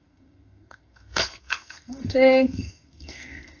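A handheld paper circle punch snapping down through paper: one sharp click about one and a half seconds in, with a few small ticks after it. A short hummed voice sound follows.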